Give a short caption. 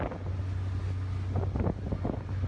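Wind buffeting the microphone on the open deck of a moving ferry, in irregular gusts, over the steady low drone of the ferry's engines.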